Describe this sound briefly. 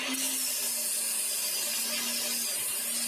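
Angle grinder with a cutting disc cutting through a steel threaded rod.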